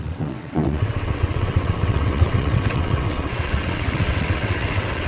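A small engine running steadily, a low fluttering rumble that comes in about a second in, with one sharp click partway through.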